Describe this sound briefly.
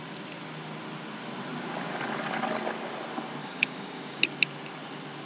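Three computer mouse clicks, the last two close together, over a low steady hum and hiss. A soft swell of noise comes a little before the clicks.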